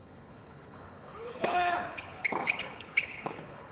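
Tennis play on a hard court: several sharp knocks of the ball bouncing and being struck, mixed with short pitched squeaks of shoes on the court surface, starting about one and a half seconds in.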